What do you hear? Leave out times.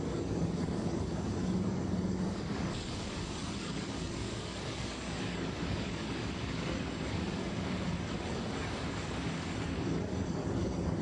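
Toilet roll and kitchen towel rewinding line running at production speed, its jumbo tissue parent roll unwinding into the rewinder. A steady, loud mechanical din with a thin high whine over it.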